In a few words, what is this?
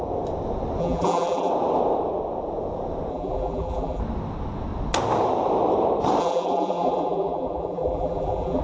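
gunshot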